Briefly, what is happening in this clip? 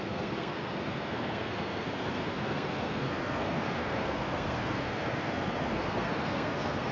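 Mesa Falls on the Henrys Fork of the Snake River.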